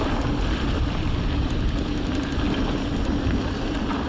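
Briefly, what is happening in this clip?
Mountain bike riding along a dirt trail: tyres rolling on dirt and the bike rattling over small bumps, with wind rushing on the microphone and a steady hum underneath.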